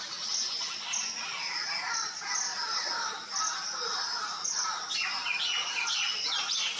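Forest birds calling over a steady high-pitched insect drone that pulses about once or twice a second. Near the end a bird gives a quick run of sharp, repeated notes.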